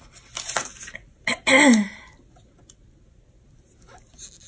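Paper planner sticker being peeled and pressed onto a planner page: light paper rustles and soft clicks. About two seconds in comes a short wordless vocal sound from the person, the loudest sound here.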